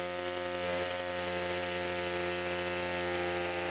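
Small handheld reciprocating body saw running steadily at full speed as its short blade cuts through the car's steel wing panel.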